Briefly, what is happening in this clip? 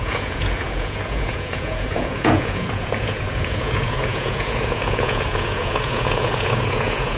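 Beef wet fry in its sauce simmering in a stainless steel pot: a steady bubbling and sizzling with fine crackles.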